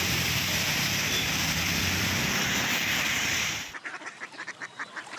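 Traffic running through a flooded road: a steady rush of tyres splashing and spraying water. About three and a half seconds in it cuts off suddenly, giving way to quieter rustling and then a short held pitched tone.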